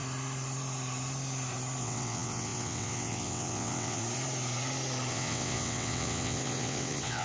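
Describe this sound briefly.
Super Sport class pulling tractor's engine running at full load as it drags the weight-transfer sled down the track: a loud, steady drone.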